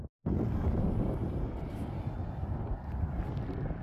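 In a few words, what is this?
wind noise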